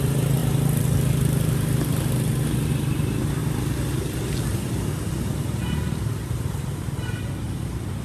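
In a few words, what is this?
road traffic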